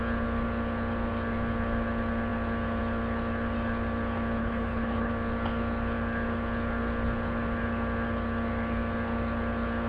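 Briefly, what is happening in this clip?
Steady electrical hum made of several fixed tones, the strongest one low, over a low rumble.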